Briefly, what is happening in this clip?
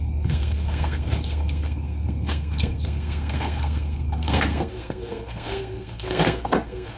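Kitchen knife trimming young napa cabbage: crisp cuts and snaps through the stems, with leaves rustling as they are handled.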